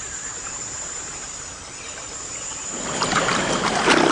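Rainforest ambience with a steady high insect whine, then from about three seconds in a louder burst of water sloshing and splashing with small knocks.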